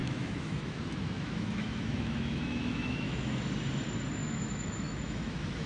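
Steady low drone of a distant engine over an even wash of wind and surf noise.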